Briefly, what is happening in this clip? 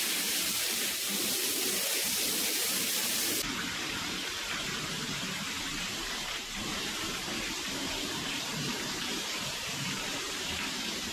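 Steady hiss of a water jet spraying onto a rug.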